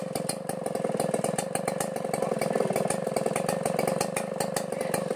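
Two-stroke chainsaw engine running steadily at an even speed, not cutting.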